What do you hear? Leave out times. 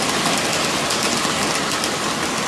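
N-gauge model electric train (Micro Ace JR Kyushu 813 series coupled to an 811 series) running past on its track: a steady running whir with rapid fine clicking from the wheels on the rails.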